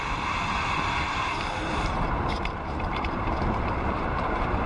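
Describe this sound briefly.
Wind rushing over the microphone of a bike-mounted camera during a fast downhill ride, with the hum of bicycle tyres rolling on asphalt. The noise swells and eases with the speed of the descent.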